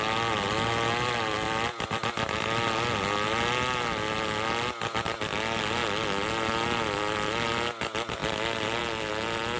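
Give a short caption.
Stihl 070 two-stroke chainsaw running at high revs while ripping lengthwise along a squared timber. The engine pitch wavers up and down under load.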